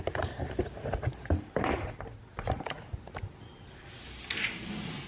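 Knocks and thumps as a freshly assembled item is handled and flipped over, loudest as two sharp knocks a little under one and a half seconds in. After that it goes quieter.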